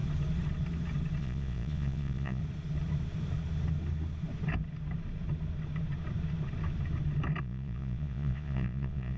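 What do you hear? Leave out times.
STAR 660 six-wheel-drive army truck's straight-six petrol engine running steadily under way, heard loud from inside the cab.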